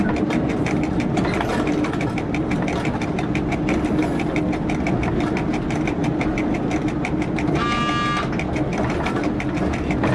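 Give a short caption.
Diesel engine of a local train running steadily, heard from inside the driver's cab, with an even rattle of the train on the track.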